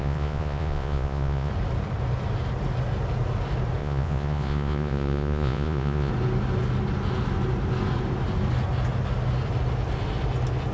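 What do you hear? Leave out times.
Steady engine and road noise heard inside a truck cab cruising at highway speed, with a strong low hum.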